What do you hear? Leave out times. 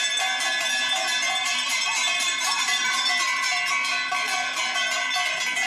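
Metal ritual bells ringing continuously in a fast, steady jangle at a puja.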